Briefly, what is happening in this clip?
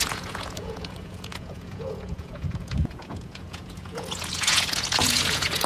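Car tyre rolling over mesh stress balls filled with water beads on concrete, crushing and bursting them, in three bursts of crackling and sharp clicks.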